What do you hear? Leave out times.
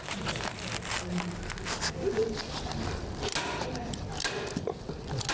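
Hand stapler snapping staples through a Pro Clima Intello Plus airtight membrane into a timber stud, several sharp clicks at irregular intervals, with the plastic membrane rustling as it is handled and pulled.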